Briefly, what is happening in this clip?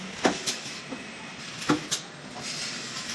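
Robotic stud welding on a car body line.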